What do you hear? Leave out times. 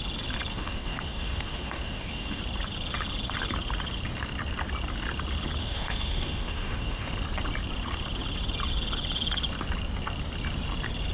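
Night insects chirping in a regular pulsing pattern, with scattered small rustles and clicks from wild boar and piglets rooting and feeding in the leaf litter.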